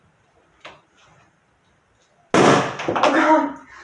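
A latex balloon pierced with a thumbtack pops with a single sharp bang about two and a half seconds in, followed at once by a short vocal exclamation.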